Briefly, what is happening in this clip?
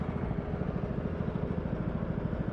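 Small tractor engine running at a steady speed with an even, rapid beat while it drives in circles.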